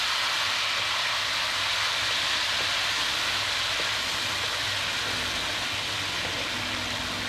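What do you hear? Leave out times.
Thinly sliced raw chicken and chopped garlic sizzling in hot oil in a non-stick wok: a steady frying hiss, with a few faint ticks of a wooden spatula stirring.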